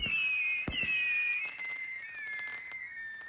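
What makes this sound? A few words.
firework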